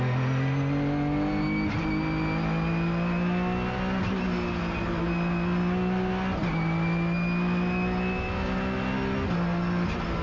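Porsche 911 GT3 Cup race car's flat-six engine at full effort, heard from inside the cockpit, its pitch jumping about four times as the driver changes gear, with a short crack at each shift.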